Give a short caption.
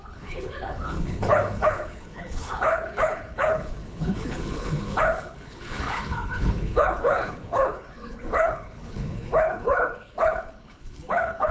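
A dog barking over and over, mostly in quick runs of two or three barks, with people's voices around it.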